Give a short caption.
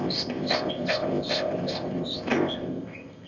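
Metal gate being unbolted and pushed open.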